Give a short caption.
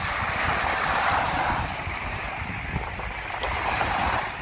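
Small waves breaking and washing up the beach, the hiss of the surf swelling and fading several times, with wind rumbling on the microphone.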